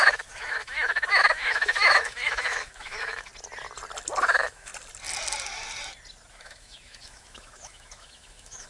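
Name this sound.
frog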